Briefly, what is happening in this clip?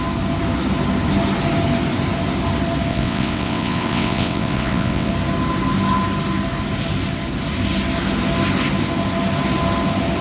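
Four Allison T56 turboprop engines of a P-3K2 Orion running as the aircraft taxis, a steady propeller drone with a steady high whine over it.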